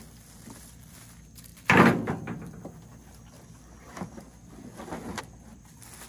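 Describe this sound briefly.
Unpacking a boxed kayak carrier rack: plastic-wrapped metal rack parts and the cardboard box handled and set down on a pickup bed.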